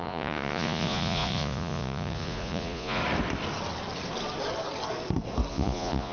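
Tap water running and splashing into a stainless steel bowl of strawberries in a sink, with a few light knocks about two-thirds of the way through.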